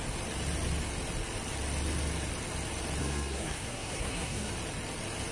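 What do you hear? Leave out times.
Electric embroidery sewing machine running steadily, its needle stitching rapidly through the fabric, with a steady low motor hum.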